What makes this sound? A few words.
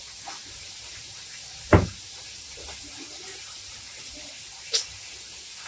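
click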